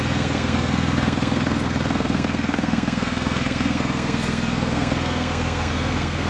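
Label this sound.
tiltrotor aircraft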